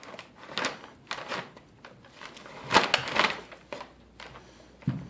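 Dog gnawing a big raw soup bone: irregular bursts of crunching and scraping of teeth on bone, with the butcher paper under it crinkling. The loudest burst comes about two and a half seconds in, and there is a dull knock near the end.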